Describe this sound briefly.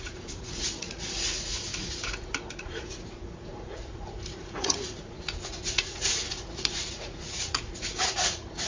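Small metal tools (a screwdriver and a thin probe) clicking and tapping irregularly against the metal parts of a partly disassembled Canon EOS 60D camera body.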